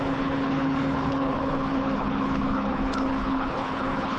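Steady rush of a fast-flowing mountain stream running high with spring thaw, with a few faint held low tones over it.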